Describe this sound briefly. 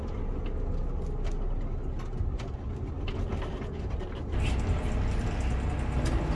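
Class A motorhome's engine running with a steady low rumble, heard from inside the cab as it pulls away, with a few knocks and rattles over it.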